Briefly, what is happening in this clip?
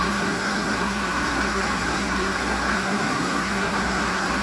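Red Britânia electric blender running steadily, its motor blending a pale, creamy mixture in the plastic jar.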